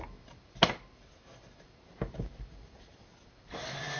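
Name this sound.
cordless drill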